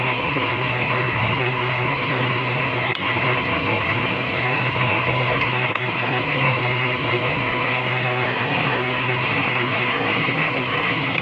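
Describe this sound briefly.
Steady, loud drone of running plant machinery with a constant hum. Over it, a few light, scattered taps of a hammer striking a punch held on a gasket sheet, cutting out a gasket.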